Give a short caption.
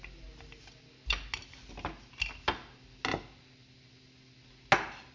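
Wooden rolling pin knocking and clacking irregularly against a countertop as pizza dough is rolled out, with a steady low hum underneath.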